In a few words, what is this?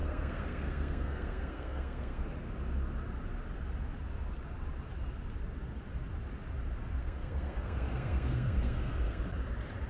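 road traffic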